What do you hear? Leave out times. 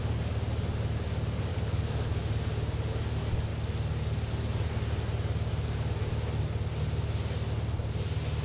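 A tow boat's engine running steadily at towing speed, a constant low drone, mixed with the rush of wind and churning wake water.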